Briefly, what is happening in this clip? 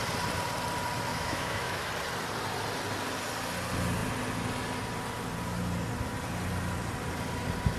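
Mazda RX-8's two-rotor Renesis rotary engine idling steadily, with a faint steady whine above it.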